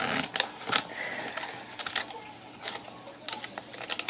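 Thin clear plastic food container handled and turned in the hands: scattered light clicks and crinkles of the plastic, with a quick run of clicks near the end.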